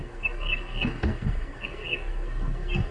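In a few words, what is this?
bird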